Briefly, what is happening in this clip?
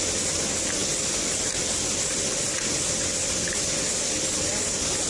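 A QLQ017 semi-automatic zipper slider assembly machine running: a steady mechanical hiss with a constant hum, and a few faint light clicks.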